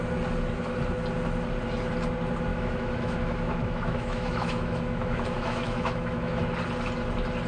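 Hands washing something in a sink of soapy dishwater, with splashing and dripping water and small clicks through the middle of the stretch. Under it is the steady hum of a running microwave oven.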